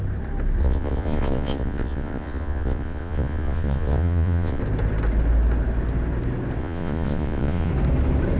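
Safari 4x4's engine running as it drives slowly, a steady low rumble that rises and falls, heard through the roof with scattered rattles and knocks, and one sharp knock about three and a half seconds in.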